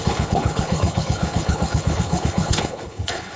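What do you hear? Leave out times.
Motorcycle engine running as the bike pulls up and slows to an idle.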